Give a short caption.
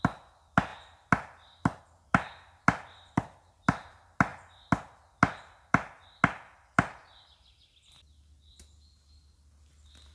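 Axe chopping at a standing pine tree.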